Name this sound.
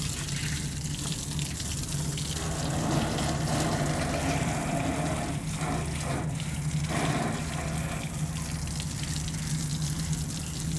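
garden hose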